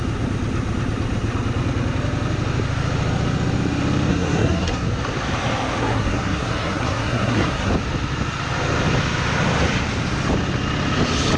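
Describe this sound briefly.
Kawasaki VN2000 V-twin motorcycle engine running steadily while the bike is ridden.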